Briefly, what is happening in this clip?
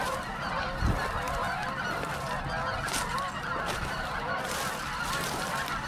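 A large flock of snow geese calling: a continuous din of many overlapping honks.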